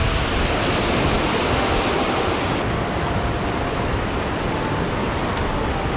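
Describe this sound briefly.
Steady rush of river water spilling over a low concrete weir and through rapids.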